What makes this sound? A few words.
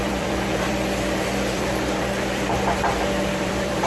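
kitchen clatter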